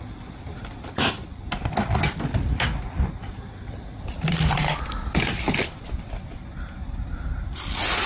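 Plastic cooler box being opened: two sharp clicks of its latches and lid, then smaller knocks and clatter of the contents, and plastic bags rustling near the end.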